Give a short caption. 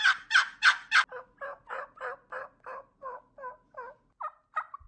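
Hen wild turkey yelping.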